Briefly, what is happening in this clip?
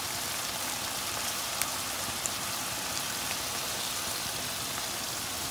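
Chicken pieces with carrots and onions sizzling steadily in a stainless steel pot, with scattered small pops, as the water cooked out of the chicken evaporates.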